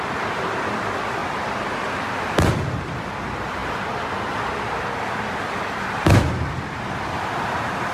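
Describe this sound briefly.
Aerial firework shells bursting overhead.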